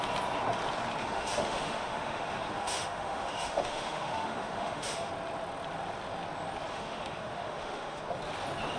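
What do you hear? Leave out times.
1999 Nova Bus RTS-06 transit bus with its Detroit Diesel Series 50 engine and ZF automatic transmission.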